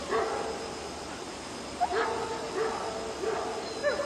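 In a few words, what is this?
dog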